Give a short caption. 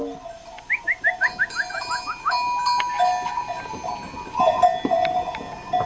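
Goats and kids milling in a pen.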